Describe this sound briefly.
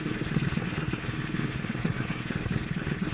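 Small air-cooled engine idling.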